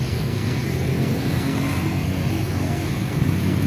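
A steady low hum with no breaks or distinct strokes.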